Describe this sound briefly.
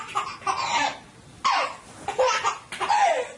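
A baby laughing hard in a run of short bursts, each falling in pitch.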